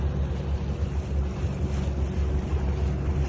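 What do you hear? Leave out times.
Toyota Land Cruiser 75's engine running steadily as the truck wades through floodwater, a constant low drone, with wind buffeting the microphone.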